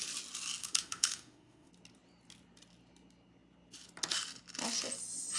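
Small plastic fishbowl beads clicking and rattling as they are scattered from a plastic cup onto slime and the tabletop, in two spells of clatter: one at the start and one from about three and a half seconds in.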